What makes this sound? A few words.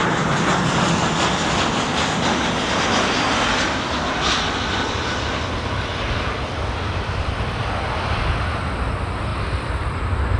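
jet airliner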